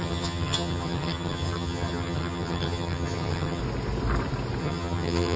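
Saucepan of pasta water at a rolling boil, bubbling steadily as the linguine is stirred, with a few light clicks. A steady hum comes in near the end.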